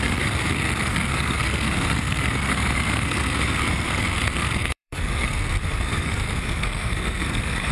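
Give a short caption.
Piper Cub's engine and propeller running steadily in flight, heard from inside the cabin.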